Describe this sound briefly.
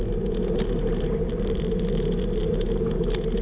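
Wind rushing over the microphone of a camera on a bicycle riding at about 40 km/h, with tyre and road noise from the asphalt. The noise is loud and steady, with many small clicks and rattles running through it.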